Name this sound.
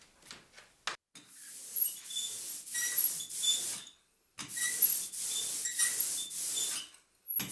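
printing ink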